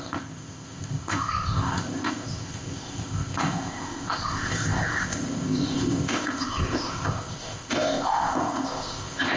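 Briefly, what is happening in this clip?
Scattered clicks, taps and knocks from a plastic-and-metal desktop computer case being handled and worked on with a screwdriver.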